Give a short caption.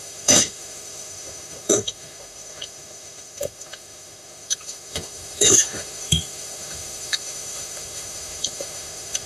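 Metal fork clinking and scraping on a glass plate while eating spaghetti.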